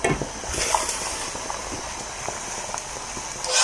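Steady hiss of water simmering and steaming under a plate in an open pan, with a few light knocks of the plate and pan being handled. A short, louder burst of noise comes near the end.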